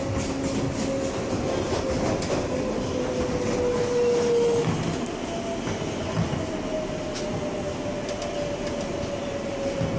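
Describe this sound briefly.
An R142A subway train running, heard from inside the car: wheels clattering on the rails over a steady rumble.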